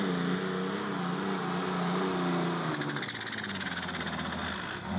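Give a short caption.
International super stock pulling tractor's engine running hard at full power while it drags the weight-transfer sled, its pitch wavering up and down.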